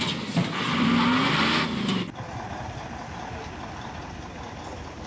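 Loud hiss from a heavy cargo truck's rear dual wheels, where white smoke is pouring out, cutting off sharply after about two seconds. A steady low rumble follows.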